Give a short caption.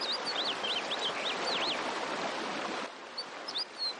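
Steady splashing of a pond fountain's water jet.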